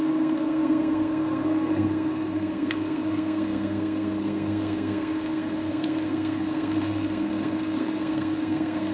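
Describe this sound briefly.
Chopped onion, bay leaves and dried red chilies sizzling in hot oil in an aluminium karai, over the steady hum of an induction cooktop.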